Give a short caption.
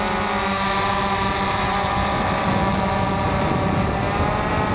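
DJI Phantom FC40 quadcopter's motors and propellers whining in flight, heard close up from the camera on board. Several tones waver up and down in pitch as the motors change speed, over a steady high-pitched tone.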